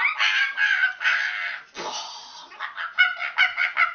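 Two women laughing hard and shrieking in high, honking voices, breaking into quick repeated bursts of laughter in the second half.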